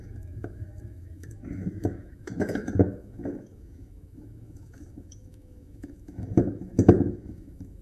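Copper windings being pulled and pried out of a cut electric motor stator: metal clinks, scrapes and knocks, loudest in two clusters about two and a half and six and a half seconds in.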